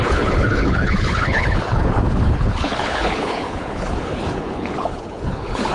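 Small surf waves washing up on a sandy beach, with wind buffeting the microphone in low rumbles.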